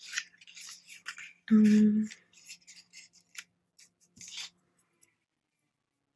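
Paper sticker sheets and washi tape rustling and clicking as they are handled on a desk, in short scattered sounds that stop about four and a half seconds in. A brief hummed 'mm' about one and a half seconds in.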